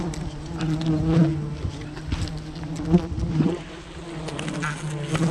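A swarm of wild honeybees buzzing around their nest: a steady drone that swells and fades as bees fly close by.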